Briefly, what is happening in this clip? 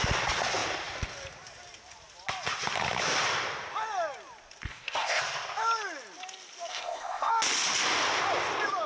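Black-powder muskets firing.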